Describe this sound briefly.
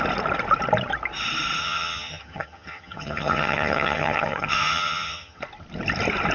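Scuba diver breathing through a regulator underwater.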